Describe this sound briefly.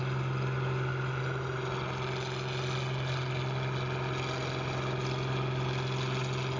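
Farm stock diesel tractor engine running hard at a steady, unchanging pitch under load, pulling a weight-transfer sled.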